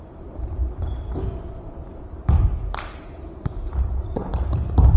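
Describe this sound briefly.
A basketball bouncing on a hardwood gym floor.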